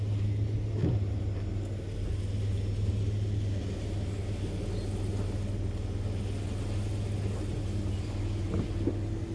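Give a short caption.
Pickup truck's engine idling as it creeps forward at low speed, heard from inside the cab: a steady low hum.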